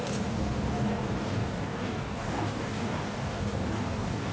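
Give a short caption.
Steady low rumble of the passing cruise ship Norwegian Breakaway's machinery, with water wash and wind noise, slowly easing off.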